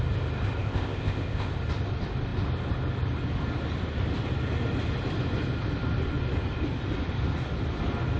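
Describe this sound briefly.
BNSF freight train cars rolling past at steady speed, a continuous heavy rumble of wheels on rail.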